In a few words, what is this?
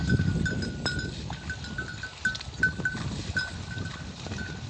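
wind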